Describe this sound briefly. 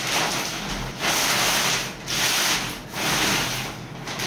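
Clear plastic packaging wrap rustling and crinkling as a carrom board is lifted and slid out of it.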